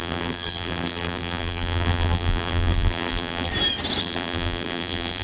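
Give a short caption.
Outdoor ambience picked up by a phone's microphone.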